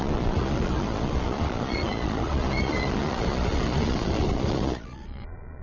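Ocean surf breaking, with wind noise, and two short gull calls about two seconds in. About five seconds in the sound drops abruptly to a quiet, muffled hiss.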